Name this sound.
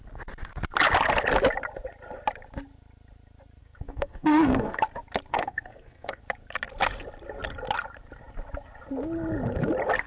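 water splashing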